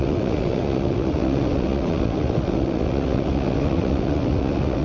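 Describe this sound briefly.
Steady in-flight drone of a VL Viima II biplane's Siemens-Halske Sh 14A seven-cylinder radial engine and propeller, mixed with heavy wind rush on a wingtip-mounted microphone.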